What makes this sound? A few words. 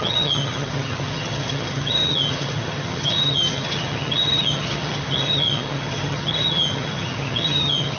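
gull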